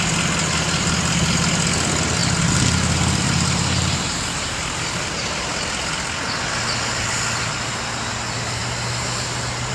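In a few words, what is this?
vehicle engine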